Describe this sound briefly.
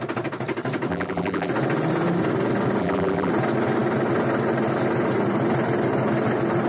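Tractor engine running steadily under load while pulling a nine-tine cultivator through the soil, heard close up from the tractor.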